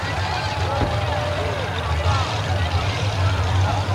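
Steady low engine rumble from a mud-bog race vehicle, with faint crowd voices mixed in.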